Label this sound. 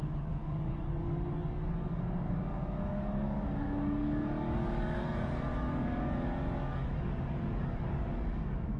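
race car engine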